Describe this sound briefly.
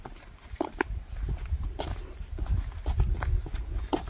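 Handling noises as a car's rear hatch is opened and a plastic-wrapped food basket is lifted out and carried: scattered knocks, clicks and plastic rustling.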